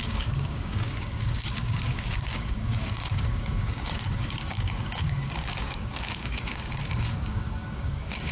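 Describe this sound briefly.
Foil Pokémon card booster pack wrappers crinkling and tearing open, an irregular run of crackles and rustles throughout.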